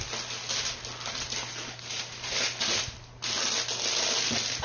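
Plastic film on a rolled diamond-painting canvas crinkling and rustling as the roll is handled and lifted, with a sharp crackle about three seconds in and a longer stretch of rustling from about three and a half seconds to near the end.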